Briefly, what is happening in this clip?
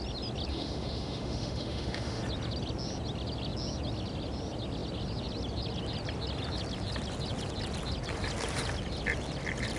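A dense, continuous chorus of short, high chirping calls from many small animals.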